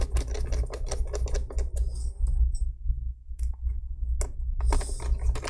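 Small screwdriver driving in the tiny screws that hold a laptop speaker, heard as a quick run of light clicks for about three seconds, then a few scattered clicks.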